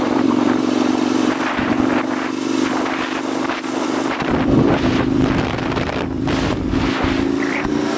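Sport motorcycle engine running steadily at cruising speed under loud wind rush. From about halfway through, low wind buffeting on the microphone joins in, and the engine note rises slightly near the end.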